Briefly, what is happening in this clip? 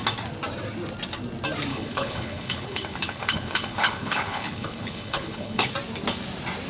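Metal teppanyaki spatulas chopping and scraping fried rice on a hot steel griddle: rapid runs of sharp steel-on-steel taps over a steady sizzle.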